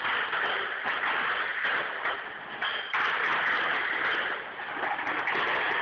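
Plastic beer crates full of glass bottles being thrown, caught and stacked onto wooden pallets: a continuous, irregular clatter of crates knocking together and bottles rattling in them.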